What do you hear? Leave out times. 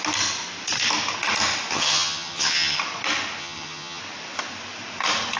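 Marbles clicking and rattling through a balsa-wood marble run, knocking in the wheel's pockets and rolling down the wooden runways.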